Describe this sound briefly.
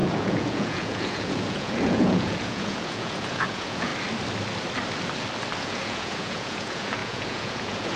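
Thunderstorm: steady rain with rolling thunder.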